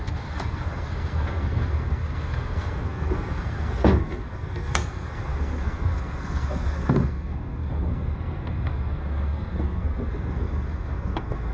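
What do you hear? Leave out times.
Mercury 300 hp V8 outboard running at low speed, heard with wind buffeting the microphone and water washing along the hull.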